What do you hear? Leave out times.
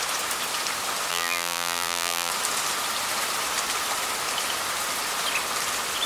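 Steady rain falling on leaves and branches, with short, sharp bird chirps scattered through it.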